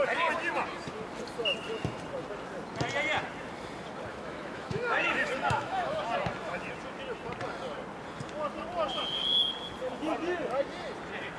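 Footballers shouting to one another during play, with a few sharp thuds of the ball being kicked.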